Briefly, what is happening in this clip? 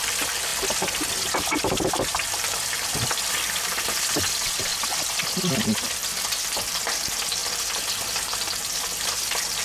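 Veal loin steak and a fried egg sizzling steadily in hot fat in a frying pan, with a few scattered knocks from utensils and pots.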